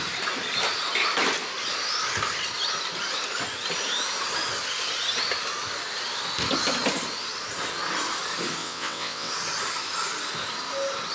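Several electric 2WD RC buggies racing, their motors whining and sweeping up and down in pitch as they accelerate and slow, over tyre noise, with a few short knocks.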